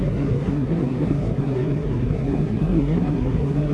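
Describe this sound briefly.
Steady drone of engines and rushing air inside the cabin of an Airbus A320-family airliner climbing after take-off, with a constant low hum under it.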